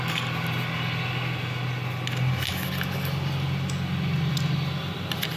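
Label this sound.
hum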